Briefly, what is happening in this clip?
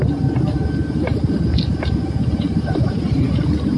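Indistinct voices of people talking quietly, over a steady low rumble with scattered light clicks.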